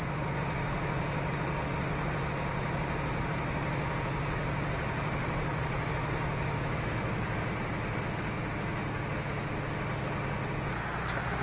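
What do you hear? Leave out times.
Steady engine and road drone from inside a semi-truck's cab at highway speed, with a strong deep hum.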